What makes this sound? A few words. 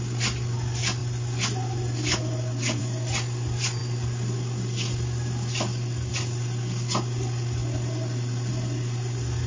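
simmering broth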